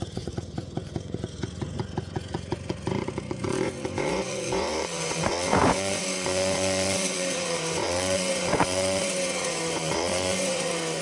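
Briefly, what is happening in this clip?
WSK 125's single-cylinder two-stroke engine idling with a steady, even beat.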